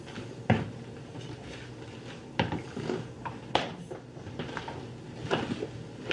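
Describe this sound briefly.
Kitchen clatter.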